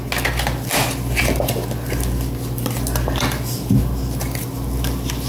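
A deck of tarot cards being shuffled by hand: quiet, irregular soft clicks and rustling of the cards.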